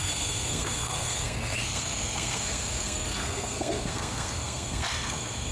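Toy RC helicopter's small electric motor whining with steady high tones, dipping briefly in pitch about one and a half seconds in, over a low steady rumble.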